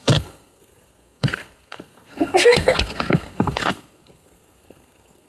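A sharp knock, another about a second later, then a second and a half of quick clicks, knocks and rustling.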